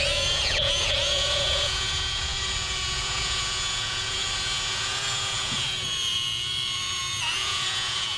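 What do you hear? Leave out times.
Electric drive motors and gearboxes of a remote-control toy Volvo EC160E excavator whining as it crawls through mud on its tracks.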